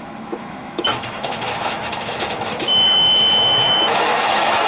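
Sieg SC4 bench lathe being started: a sharp click about a second in, then a single high beep lasting about a second as the machine comes on. The lathe then runs steadily and noticeably louder.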